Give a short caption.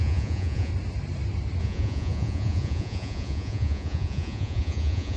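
Norfolk Southern intermodal freight train passing.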